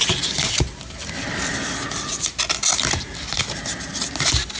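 1998 Bowman baseball cards being thumbed through one by one: short flicks and slides of card against card, a scattering of soft clicks.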